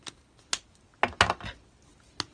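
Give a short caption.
Scattered clicks and taps of an Ohuhu marker and a small die-cut card piece handled on a craft mat.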